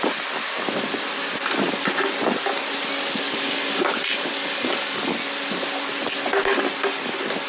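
Handling noises on a wooden workbench: light taps and scrapes, then sharp knocks as heavy wooden pieces and a steel ruler are set down, the loudest cluster about six seconds in. A steady hum of an electric floor fan runs underneath, with a brief hiss near the middle.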